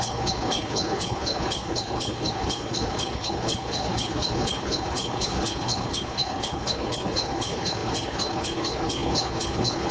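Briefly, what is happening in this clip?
Diesel railcar heard from the cab, running slowly and drawing up at a station platform, with a steady whine and a fast, even ticking over the engine rumble.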